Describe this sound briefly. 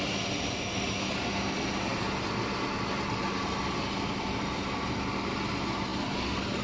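Flour mill (chakki) running steadily while grinding dry corn into maize flour: a loud, even machine drone with a constant low hum.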